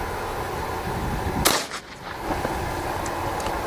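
A single 12-gauge shotgun shot about one and a half seconds in, a low-power load firing a homemade motor-commutator slug, over faint outdoor background noise.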